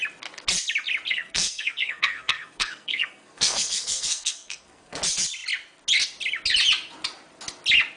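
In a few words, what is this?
budgerigar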